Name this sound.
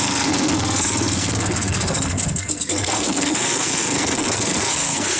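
small engine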